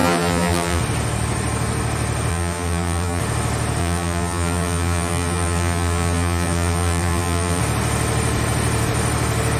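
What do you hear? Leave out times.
Hydraulic car-shell scrap baler running: the steady hum of its power unit and pumps.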